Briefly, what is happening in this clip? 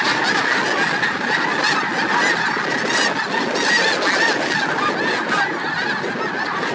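A huge flock of snow geese in flight, a dense, continuous clamour of overlapping honking calls.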